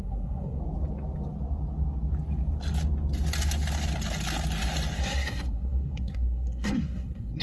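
Close-up chewing of a bite of cheese quesadilla, with a couple of seconds of crackly, rustling noise midway, over a steady low hum.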